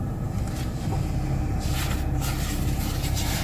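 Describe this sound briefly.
A draw on a box-mod vape.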